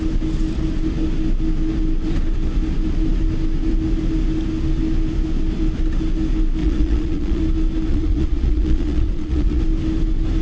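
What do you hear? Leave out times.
Jet airliner cabin noise while taxiing: the engines at low taxi power give a steady deep rumble with a constant low hum over it.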